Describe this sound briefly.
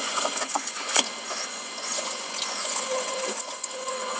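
Light clicks and small metallic rattles from handling and oiling the gears and shafts of a Boxford lathe apron.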